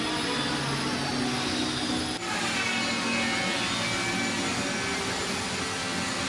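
Steady rushing, whirring noise of a motor-driven blower or vacuum, with a brief dip about two and a half seconds in.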